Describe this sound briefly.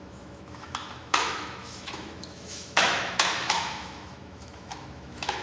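Irregular sharp knocks, taps and clicks with a short ring, as plastic cable trunking is pressed and fitted against the wall.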